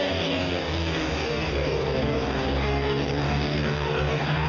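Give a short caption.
A pack of speedway bikes racing, their 500 cc single-cylinder methanol engines running hard, the engine note rising and falling as they go through the bend.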